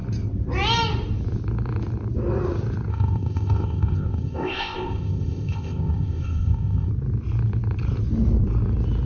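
Domestic cat purring steadily close by, with two short meows, one about a second in and one about five seconds in.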